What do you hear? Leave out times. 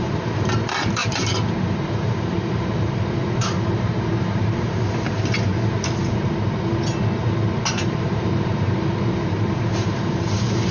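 A steady droning hum from the gas stove starts just as the burner is lit and runs on while an empty wok heats.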